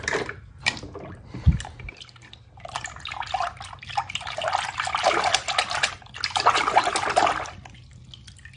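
Water sloshing and splashing in a plastic tub as a hand moves through it and lifts out a small die-cast toy car, with a single dull thump a little under one and a half seconds in.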